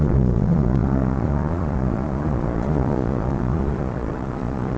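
Regional jet's rear-mounted turbofan engines heard from a distance as it rolls down the runway on its takeoff run: a steady low rumble that eases slightly.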